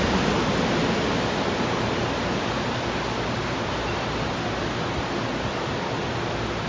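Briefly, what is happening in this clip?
Ocean surf on a sandy beach: low waves breaking and washing in, a steady rushing hiss that swells and eases gently.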